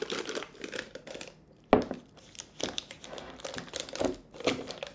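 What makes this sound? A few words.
plastic bag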